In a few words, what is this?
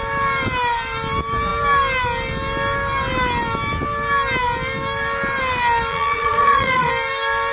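model aircraft engine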